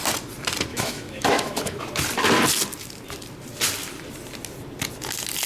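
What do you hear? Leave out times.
Foil trading-card pack and plastic wrapping crinkling as they are handled, in several separate rustles.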